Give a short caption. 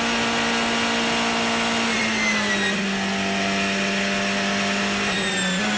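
Porsche 919 Hybrid LMP1 car's turbocharged 2.0-litre V4 engine at racing speed, heard onboard.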